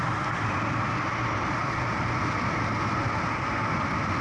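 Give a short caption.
Steady rush of wind and road noise from riding along a road, unchanging throughout.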